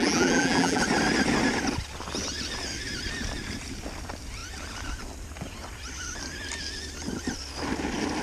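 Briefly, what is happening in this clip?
Traxxas Stampede 2WD RC truck's 14-turn brushed motor on 3S, whining as it speeds up.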